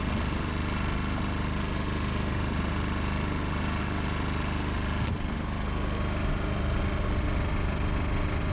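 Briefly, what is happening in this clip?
A small engine running steadily on a fishing boat.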